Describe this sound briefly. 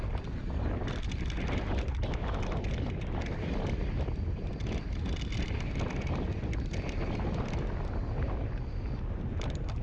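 Wind buffeting the microphone of a mountain bike descending at speed, over tyres rolling on dirt and gravel and frequent clicks and rattles from the bike over bumps.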